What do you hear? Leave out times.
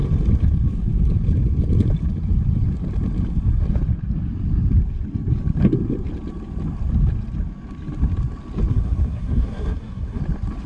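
Wind buffeting the microphone of a handlebar-mounted action camera on an electric mountain bike descending a dusty dirt trail, with a fluctuating low rumble of the tyres and frame over rough ground and occasional clicks and knocks.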